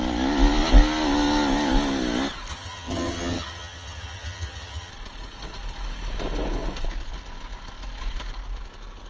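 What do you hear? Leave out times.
Enduro dirt bike engine heard on board, revving up and easing off again and again as the bike is ridden over a rough dirt track, with occasional knocks and a steady low rumble underneath.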